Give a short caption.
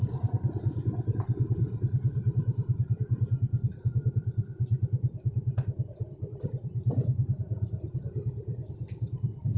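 Motorcycle engine running at low revs: a steady, low, evenly pulsing throb.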